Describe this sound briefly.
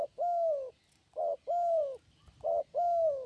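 Spotted dove cooing.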